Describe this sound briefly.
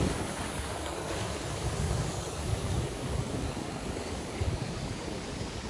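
Svartifoss waterfall rushing steadily, a loud constant roar of falling water.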